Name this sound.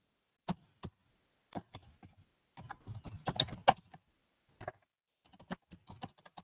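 keyboard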